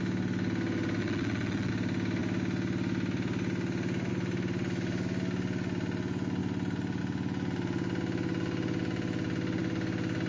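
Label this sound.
road roller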